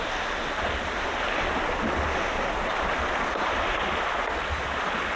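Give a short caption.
Steady outdoor noise, much like wind on the microphone.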